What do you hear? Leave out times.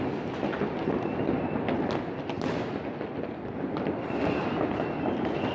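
New Year's fireworks and firecrackers going off all over a city at once: a continuous crackling din of many distant bangs and pops.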